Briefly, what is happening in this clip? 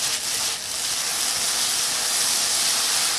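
A spoon clinking a few times in a small stainless-steel cup as the liquid seasoning is mixed.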